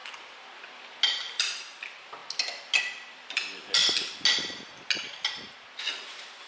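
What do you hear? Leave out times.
Metal spoons and forks clinking and scraping against ceramic plates during a meal.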